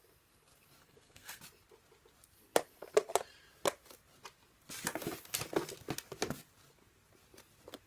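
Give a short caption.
Clear plastic insect cases being handled and moved in a styrofoam shipping box: scattered plastic clicks and knocks.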